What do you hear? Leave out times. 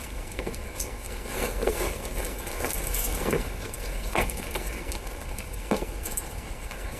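A goat nibbling and chewing snow from a hand: faint, irregular small crunches and clicks.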